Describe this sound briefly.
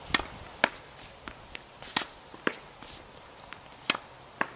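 Tennis ball being hit by rackets and bouncing on a hard court during a baseline rally.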